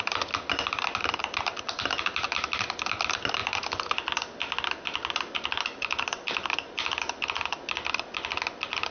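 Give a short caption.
Tecware Phantom Plus Elite mechanical gaming keyboard with Tecware's own pre-lubed switches being typed on: a dense run of keystrokes with a few brief pauses.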